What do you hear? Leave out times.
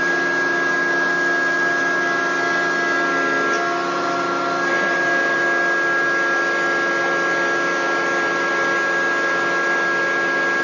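Roadheader's hydraulic system running: a steady mechanical whine with several held tones over a constant hum.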